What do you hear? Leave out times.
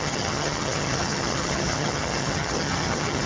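Fast mountain river rushing over rocks and boulders, a steady loud rush of water.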